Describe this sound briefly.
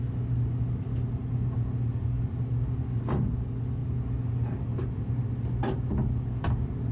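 A steady low hum underneath.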